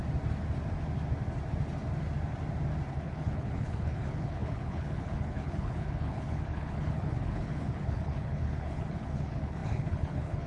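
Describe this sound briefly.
Interior sound of a Volvo B7RLE single-decker bus cruising on the open road: the 7-litre straight-six diesel droning steadily under a haze of tyre and road noise.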